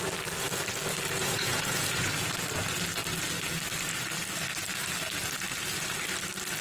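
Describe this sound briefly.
Sliced onions and chillies sizzling in hot oil in a metal kadai; the sizzle slowly dies down. A few sharp clicks of a metal spatula against the pan are heard.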